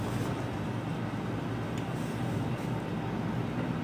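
Steady low hum and hiss of room background noise, with no distinct events.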